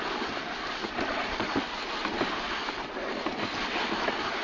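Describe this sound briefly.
Summer toboggan sled sliding down a concrete trough run: a continuous rough rumble and scrape of the sled against the channel.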